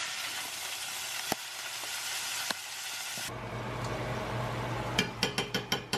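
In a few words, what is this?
sizzling steak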